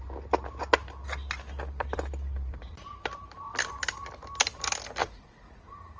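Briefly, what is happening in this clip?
Light metallic clicks and clinks of bolts and a metal license plate being handled and fitted onto a scooter's rear fender, with birds chirping.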